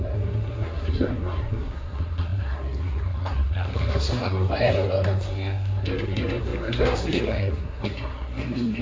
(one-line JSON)
{"title": "Berlin, Plänterwald, S-Bahncafe", "date": "2011-10-09 14:25:00", "description": "small pub at s-bahn station Plänterwald, a bit depresive atmosphere here. the station seems to be out of service.", "latitude": "52.48", "longitude": "13.47", "altitude": "32", "timezone": "Europe/Berlin"}